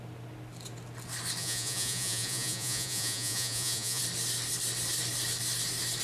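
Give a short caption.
220-grit sandpaper rubbing in quick back-and-forth strokes on a wooden shotgun stock wet with Tru-Oil, wet-sanding the finish into a slurry to fill the grain.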